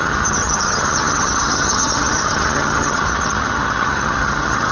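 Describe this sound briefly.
Go-kart running steadily at racing pace.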